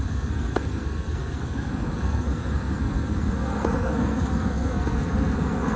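Tennis ball struck by rackets during a doubles rally: a fainter hit about half a second in, then a sharp, louder hit about three and a half seconds in. A steady low rumble runs underneath.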